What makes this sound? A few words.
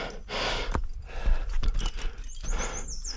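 breathing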